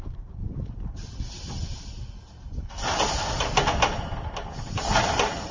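Dry rustling and scraping as a welded-wire fence panel is handled and moved through dry grass, in two loud bursts about two and a half and four and a half seconds in.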